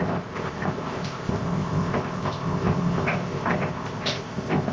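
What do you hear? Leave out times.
Storm wind and rain on a sailboat, heard from inside the cabin: a steady low rumble with many small drops of rain and spray striking the window.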